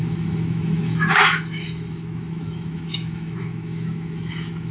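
Steady low hum and hiss of an old cassette lecture recording during a pause, broken by one short, sharp burst of noise about one and a half seconds in.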